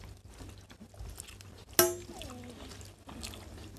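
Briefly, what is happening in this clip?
Two people quietly eating rice and curry by hand from stainless steel plates, with soft chewing and mixing of rice and a few sharp clinks of steel dishes.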